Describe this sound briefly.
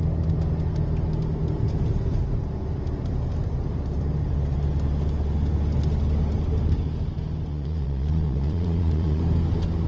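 Steady low drone of a vehicle's engine and tyres on the road, heard from inside the cabin while driving.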